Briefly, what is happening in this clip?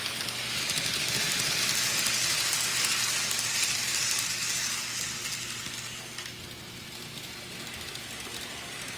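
Kato N scale Amtrak passenger train running on the model railroad track.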